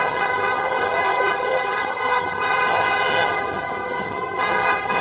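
Many car horns honking together in celebration, several held long at once, with extra short blasts around the middle and near the end, over a cheering street crowd.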